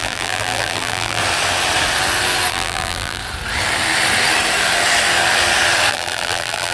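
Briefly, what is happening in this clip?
Handheld electric power tool running steadily against a masonry wall.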